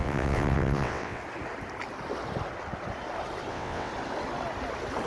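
Wind buffeting the microphone, heavy for about the first second and then easing, over a steady hiss of small waves washing onto a sandy shore.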